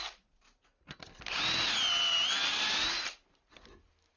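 Cordless drill boring dowel holes through a doweling jig into softwood. One run stops just after the start. A second, louder run of about two seconds comes midway, its whine dipping in pitch as the bit bites and then recovering.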